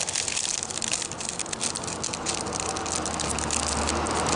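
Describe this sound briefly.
Parchment paper crinkling and crackling as it is folded over and pressed into hard creases with the fingers against a wooden cutting board, in many short irregular crackles.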